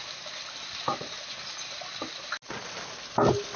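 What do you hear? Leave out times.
Water running and splashing in several stretches, over a faint steady hiss.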